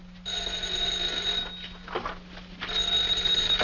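Desk telephone bell ringing twice, each ring about a second long with a pause between.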